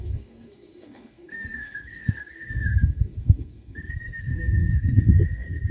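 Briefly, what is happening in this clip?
Two high whistled notes.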